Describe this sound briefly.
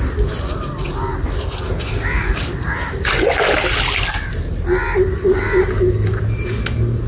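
Crows cawing on and off.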